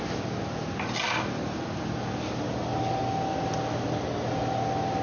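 Steady low hum of kitchen machinery, a fan or appliance motor running, with a faint high whine coming and going in the second half. About a second in there is a click and a short, noisy scrape, the loudest sound.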